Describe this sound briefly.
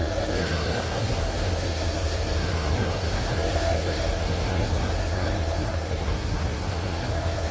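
Marine engine running with a steady low drone and a fast, even throb, under a constant rushing hiss of wind and water.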